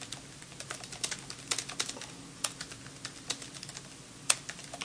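Typing on a computer keyboard: an irregular run of key clicks, with one louder keystroke about four and a half seconds in, over a faint steady low hum.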